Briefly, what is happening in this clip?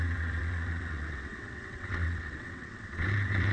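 Honda NT700V Deauville's V-twin engine running under way in slow traffic, with road and wind noise.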